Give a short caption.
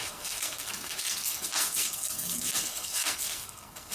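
Packaging crinkling and rustling as a small wrapped item is unwrapped by hand.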